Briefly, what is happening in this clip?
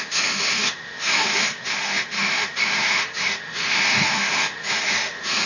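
Wood lathe: a turning tool scraping against the spinning wood, a steady rasping hiss.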